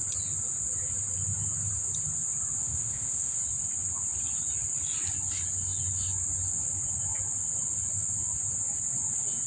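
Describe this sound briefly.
Steady, high-pitched drone of insects calling without a break.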